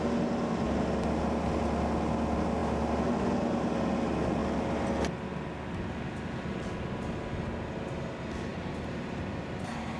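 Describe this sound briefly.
Truck's diesel engine running steadily to drive a lorry-mounted crane's hydraulics while it lifts a strapped pack of timber, a steady hum with a whine.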